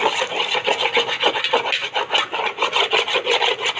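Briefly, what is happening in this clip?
A spatula stirring and scraping scrambled egg around a hot pan in quick, repeated strokes, with the egg frying and sizzling.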